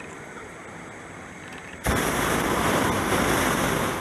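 Hot air balloon's propane burner firing overhead: a loud, steady blast that starts abruptly about halfway in, lasts about two seconds and cuts off near the end.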